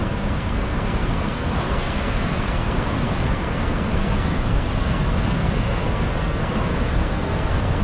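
Ocean surf washing in as a steady rush, with wind buffeting the microphone as an uneven low rumble.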